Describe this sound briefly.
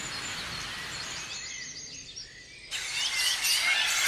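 Birds chirping and calling over a soft outdoor hush, with short whistled notes repeated again and again.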